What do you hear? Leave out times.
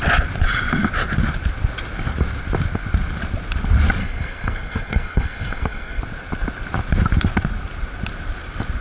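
Shallow stream burbling steadily over stones close by, with scattered irregular clicks and rustles from handling rod and line.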